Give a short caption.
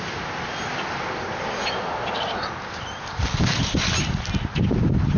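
A flock of blackbirds calling with scattered short high chirps, over the rising and fading hiss of passing traffic.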